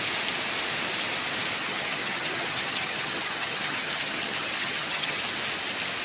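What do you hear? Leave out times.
Steady rain falling, an even hiss of drops with no break or change.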